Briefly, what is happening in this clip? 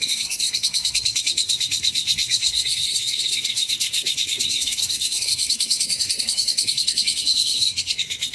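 Lovebird 'ngekek': a long, very rapid, high-pitched chattering trill held without a pause.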